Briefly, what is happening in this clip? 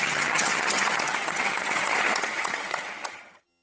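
Audience applauding.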